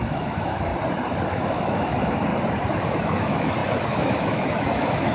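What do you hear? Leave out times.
A river waterfall rushing steadily, whitewater pouring over a wide ledge of rock.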